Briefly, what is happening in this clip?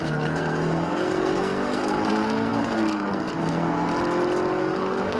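Toyota Starlet EP82 race car's four-cylinder engine under hard acceleration, heard from inside the cabin, its pitch climbing and dropping back several times.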